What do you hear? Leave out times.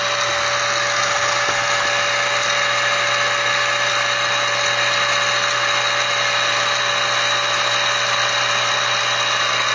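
Sieg X2 mini-mill's motor and geared spindle running steadily at about 1000 RPM: a steady whine with several held tones.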